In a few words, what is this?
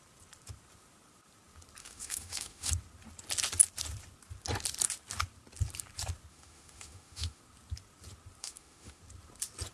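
slime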